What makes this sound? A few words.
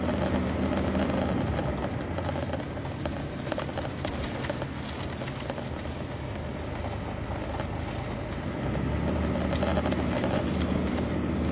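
bus engine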